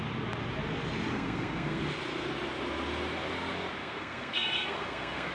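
Steady background traffic noise, with a short high-pitched tone a little past the middle.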